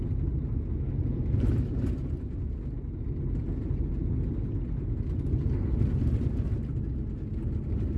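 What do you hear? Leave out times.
Heavy truck driving, heard from inside the cab: a steady low rumble of engine and road noise, with faint light knocks here and there.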